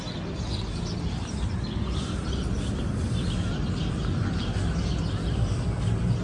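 Outdoor background ambience: a steady low rumble with faint bird chirps scattered through it.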